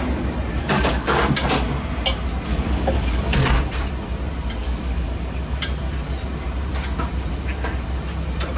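Knife and fork clicking and knocking against the steak plate while cutting steak, in a cluster about half a second in and with one loud knock a little under three and a half seconds in, a few lighter clicks after, over a steady low hum.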